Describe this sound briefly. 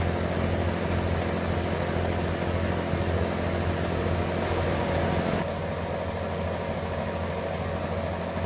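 Micromark 2kW electric fan heater running: a steady motor hum with a rush of air, its loudness stepping up and down a few times.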